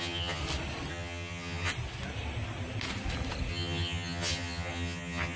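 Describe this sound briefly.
Woodland ambience: a steady high insect drone over a low rumble.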